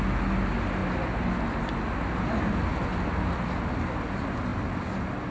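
Steady outdoor background noise: a low rumble and hiss with a faint steady hum underneath, no clear speech.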